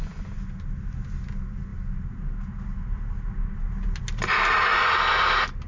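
Cobra CB radio being keyed while it flags an antenna warning: a few clicks, then about a second of loud hissing static from the radio's speaker near the end. A low, steady idling rumble from the truck runs underneath.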